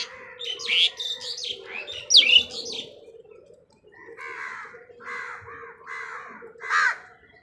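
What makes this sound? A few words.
crow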